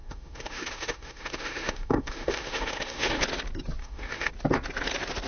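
Plastic DHL courier bag being handled and opened, crinkling irregularly, with two sharper crackles, about one and a half seconds in and a louder one near the end.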